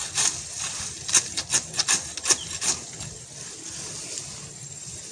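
Hand sickle slicing through grass close to the ground in quick, crisp cutting strokes, several a second, thinning out and getting fainter about two and a half seconds in.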